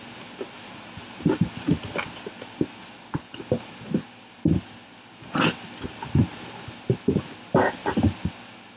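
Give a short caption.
Sealed cardboard trading-card hobby boxes being pulled out of a cardboard shipping case and set down on a table: a string of irregular knocks, taps and rustles.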